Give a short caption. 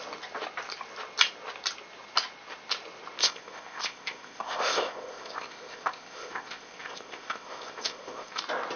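Close-up eating sounds of rice and curry eaten by hand: chewing with many short mouth clicks and smacks, and a few longer, louder sounds spread through. Fingers gather food from a brass plate between mouthfuls.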